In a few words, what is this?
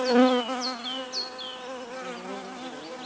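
bee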